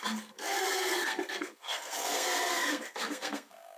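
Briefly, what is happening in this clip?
Cordless drill boring into a pallet-wood board: a few short bursts.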